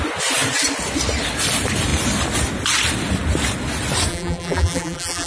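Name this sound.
footsteps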